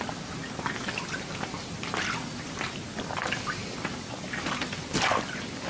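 Scattered soft rustles and small clicks of bed covers being disturbed, the loudest a short rustle about five seconds in.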